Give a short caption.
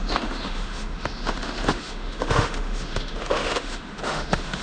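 Scattered clicks and rustles.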